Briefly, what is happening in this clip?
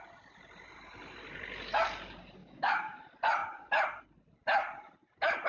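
Small dogs barking at a cat, about ten short, sharp barks at uneven intervals.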